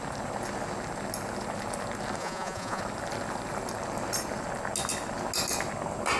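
Stew simmering in an uncovered stainless steel pot, a steady soft bubbling. From about four seconds in come several sharp metal clinks, from the fork and the lid against the pot.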